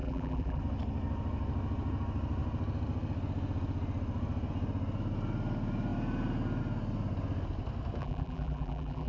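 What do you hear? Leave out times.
Kawasaki Brute Force ATV's V-twin engine running under way, its pitch rising and falling a couple of times with the throttle.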